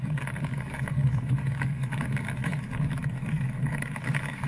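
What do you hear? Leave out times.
Inside a moving car's cabin: steady road and engine noise, with heavy rain mixed with hail hitting the roof and windscreen.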